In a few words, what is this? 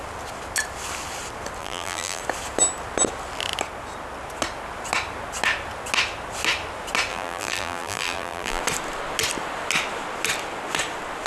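tool strikes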